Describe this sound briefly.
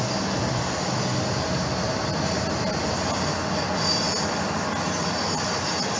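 Freight train of autorack cars rolling past close by, a steady rumble of wheels on rail.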